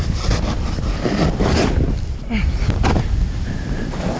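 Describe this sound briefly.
Wind buffeting a helmet camera's microphone at speed, mixed with the scraping of edges cutting through chopped, bumpy snow.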